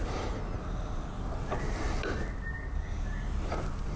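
Chisel being honed on an 8000-grit Japanese water stone: the steel blade rubbing back and forth on the stone, a faint scraping with a few light clicks.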